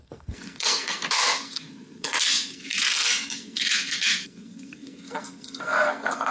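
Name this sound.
pastry brush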